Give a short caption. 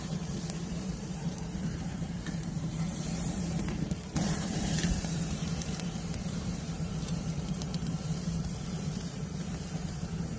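Picanha (beef rump cap) sizzling on a ceramic kamado grill over burning charcoal, with a dense crackle of fat and fire.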